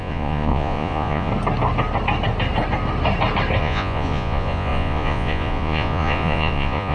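Caterpillar D6T XL bulldozer working at a distance: a steady diesel rumble broken by frequent sharp cracks and clanks as it pushes through brush and trees, with a heavier thump about half a second in.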